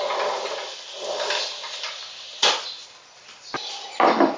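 A sliding kitchen window being slid open with a rolling scrape, then a couple of sharp clicks, and near the end a ceramic mug set down on a wooden counter with a solid knock, the loudest sound.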